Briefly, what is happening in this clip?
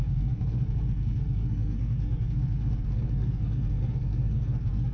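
Turbocharged 408 LS V8 in a drag-race S10 pickup idling steadily.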